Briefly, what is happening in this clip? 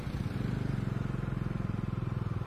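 Motorcycle engine heard from the rider's own bike, running at low speed in stop-and-go traffic.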